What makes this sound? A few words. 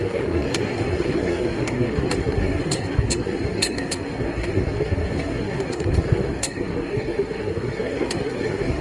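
wrench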